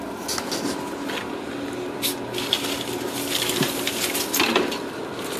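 Kittens playing with a pulled-down artificial plant: irregular rustling and crackling of its plastic leaves and stems, with small knocks, busiest in the second half. A faint steady hum runs underneath.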